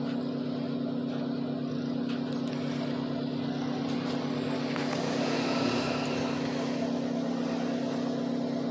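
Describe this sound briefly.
Steady hum of a running motor.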